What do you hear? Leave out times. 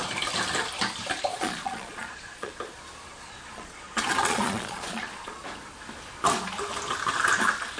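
Diesel fuel being poured into a diesel heater's fuel tank, gurgling and splashing in uneven surges.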